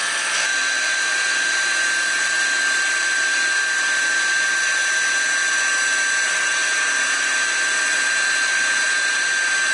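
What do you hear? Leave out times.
Live milling spindle of a Hwacheon C1 CNC turning center cutting 6061 aluminium under coolant: a steady high machining whine over the hiss of coolant and chips.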